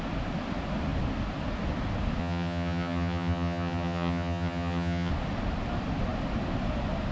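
Steady rushing roar of river water pouring over a waterfall, an even unbroken wash of noise.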